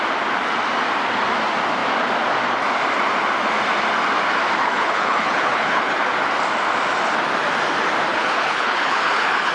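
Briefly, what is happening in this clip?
Steady noise of heavy road traffic mixed with trams running along their track.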